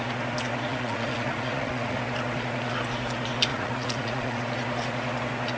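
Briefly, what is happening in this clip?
Steady low hum with scattered faint clicks of French fries being picked out of a paper cup and chewed.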